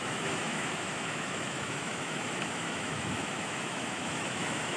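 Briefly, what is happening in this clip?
Waterfall cascading down a sloping rock face into a pool: a steady, even rush of water.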